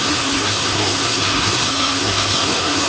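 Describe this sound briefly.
Hoover Zodiac 12 front-loading washing machine in its rinse stage: a steady rush of water with a faint low hum, unchanging throughout.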